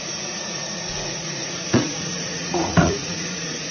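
A steady hiss, with two brief knocks about two and three seconds in.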